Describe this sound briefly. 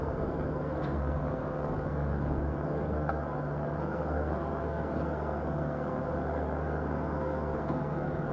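Backhoe loader's diesel engine running steadily at idle, heard muffled with its low hum shifting slightly now and then.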